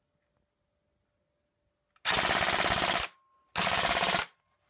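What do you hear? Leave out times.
G&P M16A1 airsoft electric gun with a Mugen 2 recoil unit firing full-auto. It fires short bursts of a few rapid shots.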